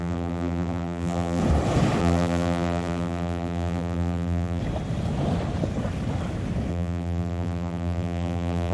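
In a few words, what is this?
ocean waves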